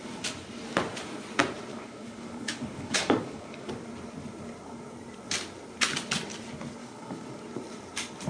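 Scattered light clicks and rustles, about a dozen at uneven spacing, as a kitten leaps at, bats and claws a feather wand toy.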